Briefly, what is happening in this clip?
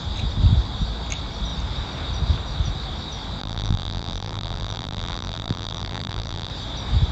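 Crickets chirping steadily in a high, unbroken chorus.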